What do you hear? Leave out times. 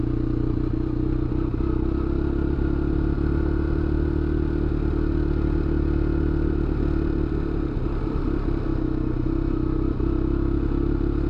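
Motorcycle engine running steadily while riding at low speed.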